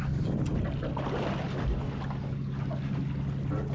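Boat engine idling with a steady low hum, under wind on the microphone. A single dull thump about two seconds in.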